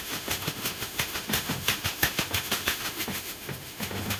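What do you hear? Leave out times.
Flour being sifted through a wooden-rimmed drum sieve: quick, irregular patter and light taps as the sieve is shaken over the flour pile.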